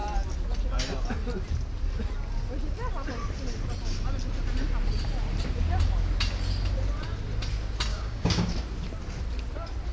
walk thru a big regular outdoor market with all kinds of goods, sold by mostly african french people
international cityscapes - social ambiences and topographic field recordings
Noisiel, France